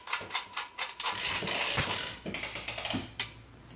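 Axle nut being spun by hand onto the threaded axle of a Bafang SWX02 geared hub motor: a run of light metallic clicks and rattles, busier in the middle with one sharp knock.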